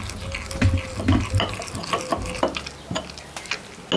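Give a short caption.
Metal pestle pounding and grinding basil pesto in a metal mortar: irregular knocks and scrapes.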